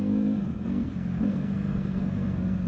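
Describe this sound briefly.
Honda CRF150R dirt bike's four-stroke single-cylinder engine running while riding, its pitch slowly rising and falling with the throttle.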